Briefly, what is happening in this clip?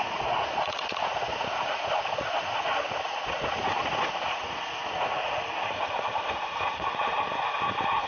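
Wind rustling through the dry yellow leaves of autumn trees, a steady hiss with four brief sharp crackles spread through it.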